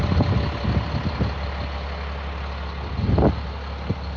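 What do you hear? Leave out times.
Diesel engine of a Freightliner M2 box truck idling steadily.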